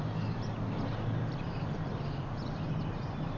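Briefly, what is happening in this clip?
Outdoor park ambience: small birds chirping over a low, steady hum.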